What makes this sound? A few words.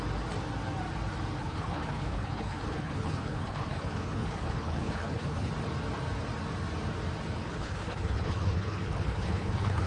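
machinery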